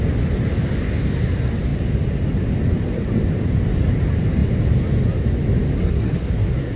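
Wind buffeting the microphone over a steady wash of surf, a rumbling, unbroken noise.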